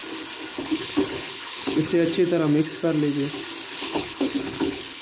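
Wooden spoon stirring and scraping around a pot of onions and tomato paste frying in oil, over a steady sizzle.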